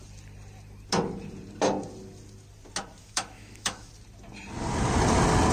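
Roller drive chain of a tractor-mounted harvester pulled by hand to check its slack, clanking against the sheet-metal housing five times, the first two knocks loudest. About five seconds in, the steady noise of the harvester machinery running swells up and takes over.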